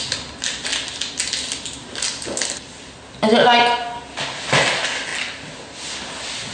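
Plastic snack packaging crinkling and clicking as it is handled and opened, with a brief vocal murmur about three seconds in.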